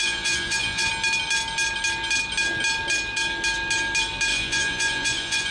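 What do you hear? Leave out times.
A V/Line VLocity diesel railcar set passes close by.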